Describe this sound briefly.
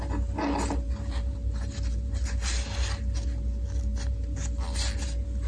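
Paper towel rubbing and scraping along the grooved top of a clock radio case, with a few sharp clicks and knocks of handling earlier on. A steady low hum runs underneath.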